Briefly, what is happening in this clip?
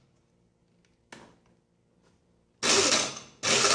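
Oster Core 16-speed blender with a glass jar pulse-chopping ice cubes.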